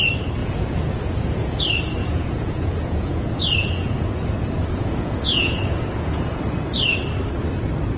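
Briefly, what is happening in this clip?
Carolina wren calling.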